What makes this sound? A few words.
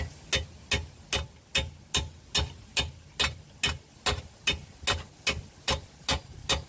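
hammer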